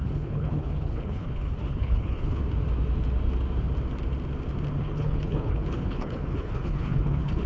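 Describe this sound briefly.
Car driving on a highway: a steady low rumble of engine and tyre noise.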